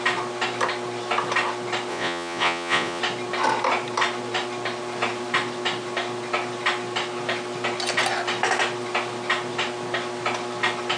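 A clock ticking steadily, about three ticks a second, over a faint steady hum. About seven and a half seconds in there is a brief clatter of small metal parts being handled.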